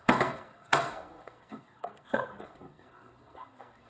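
Two sharp knocks on a wooden tabletop about two-thirds of a second apart, followed by a few fainter bumps.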